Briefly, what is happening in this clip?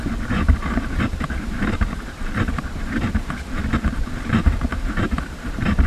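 Rumbling handling and wind noise on a hand-held action camera's microphone, with dense irregular scuffs and taps as the camera is moved about.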